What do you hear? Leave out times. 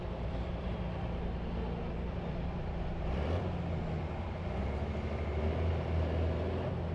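Turbocharged diesel engine of a Case IH limited pro stock pulling tractor running flat out under load through a pull, its pitch dipping and wavering as the sled bogs it, with a high turbo whine above.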